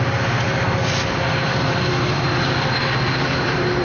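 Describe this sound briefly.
A mixed freight train rolling past on the track: a steady, loud low rumble of wheels on rail, with thin high-pitched wheel squeals coming and going and a few brief clicks.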